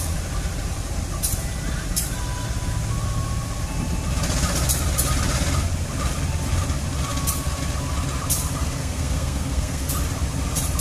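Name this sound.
diesel locomotive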